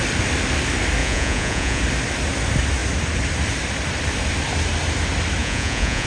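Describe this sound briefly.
Steady rushing noise of falling water, with a low rumble underneath.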